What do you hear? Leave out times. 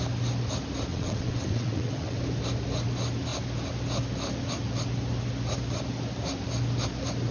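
Pencil lead scratching on sketchbook paper in faint, repeated short strokes as an ear is sketched in.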